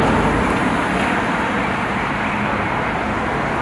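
City street traffic: a steady wash of cars passing on the road.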